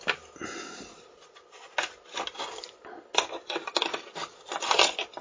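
Small metal parts of a boat cabin door lock, the lever hub and its pieces, clicking and scraping against the steel lock case as they are fitted by hand. There are scattered light clicks, and they come more thickly in the second half.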